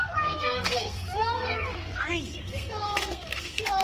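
Children's voices in play, vocalizing with pitch that swoops up and down but no clear words, with a few light clicks of plastic toy blocks being handled.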